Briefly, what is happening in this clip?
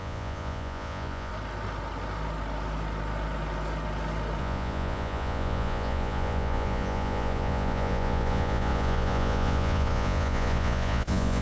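Engine of a homemade truck running under way.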